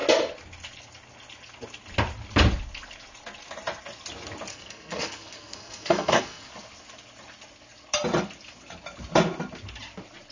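Frying pans being handled on a gas stove: a string of separate knocks and clatters of metal pans and utensils, the heaviest a low thump about two and a half seconds in and a sharp click near the end.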